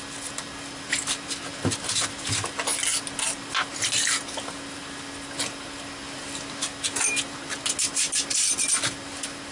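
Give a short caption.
Irregular clinks, clicks and scrapes of tile-setting work: ceramic tiles and hand tools knocking and scraping on the floor, over a faint steady hum.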